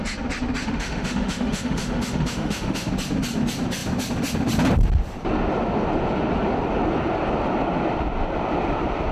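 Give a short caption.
LMS Stanier Black 5 4-6-0 steam locomotive chuffing toward the listener, its two-cylinder exhaust beats rapid, even and growing louder.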